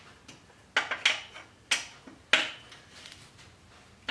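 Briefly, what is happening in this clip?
Metal clanks and knocks as a heavy DeWalt sliding compound miter saw is shifted along the steel rails of a rolling miter saw stand, coming in irregular bursts with short pauses between them.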